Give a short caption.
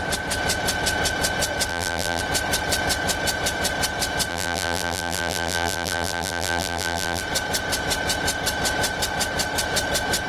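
EMD GT-26 locomotive's two-stroke diesel engine running steadily, with a fast, even pulsing and a constant high whine.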